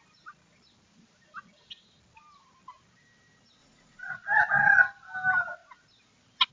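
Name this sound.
rooster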